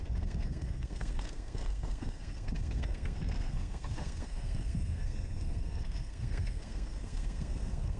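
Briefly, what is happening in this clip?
Mountain bike descending a rough dirt trail at speed: wind buffeting the microphone and a steady rumble of tyres on the ground, with scattered sharp clicks and knocks from the bike over bumps.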